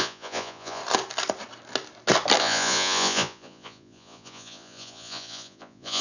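Masking tape being peeled off the surface of Kaizen foam: a run of short ripping pulls, with two longer, louder tears, one about two seconds in and one near the end.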